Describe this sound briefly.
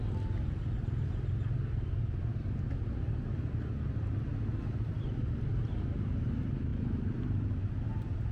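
Steady low rumble of outdoor background noise, with no distinct events standing out.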